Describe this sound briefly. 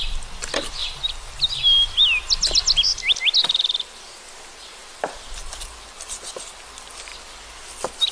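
Small birds chirping and trilling over and over, with a few sharp knocks of a knife cutting through raw rabbit onto a wooden cutting board.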